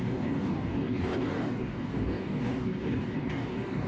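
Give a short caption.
Train running on the track: a steady rumble with irregular clicks and knocks of the wheels over rail joints (clickety-clack).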